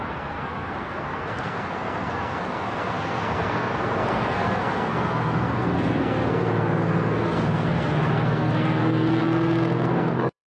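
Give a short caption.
Street traffic noise that grows steadily louder.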